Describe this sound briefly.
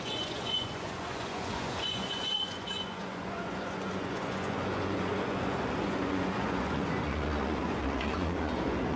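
Busy street-stall sound.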